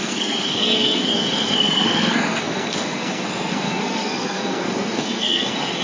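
Steady street traffic noise: a continuous wash of vehicles passing on the road.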